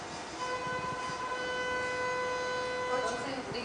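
A single steady tone at one pitch, held for about three seconds from just after the start, fading in and out.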